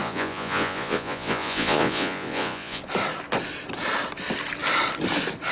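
A run of irregular thuds and knocks over a scuffling noise, the loudest about one and a half seconds in.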